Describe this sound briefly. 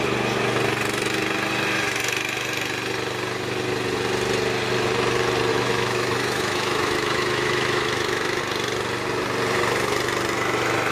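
Engine of a 1995 Dixon 3304 zero-turn riding mower running steadily at constant speed as the mower is driven around on its rebuilt friction-drive transaxle. Its level rises and falls a little as it moves.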